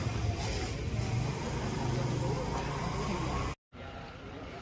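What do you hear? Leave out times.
Indistinct voices over a low rumble of street traffic.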